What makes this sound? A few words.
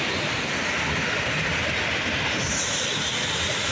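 waterfall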